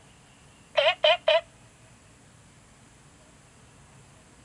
青蛙ㄚ婆ㄟ家, 桃米里, Taiwan - Small ecological pool
Frogs chirping, Small ecological pool
Zoom H2n MS+XY